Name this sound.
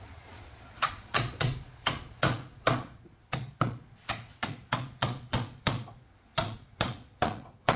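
hammer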